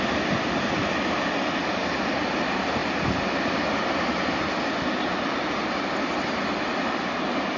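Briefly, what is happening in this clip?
Freight train of open wagons and tank wagons rolling away over the rails: a steady running noise of wheels on track that slowly fades as the train recedes.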